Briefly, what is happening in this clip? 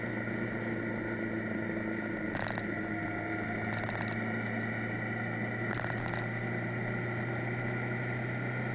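Motorcycle engine droning at road speed, its pitch and loudness climbing slowly as it speeds up.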